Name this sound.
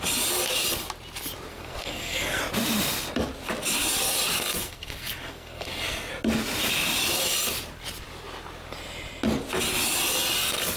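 hand plane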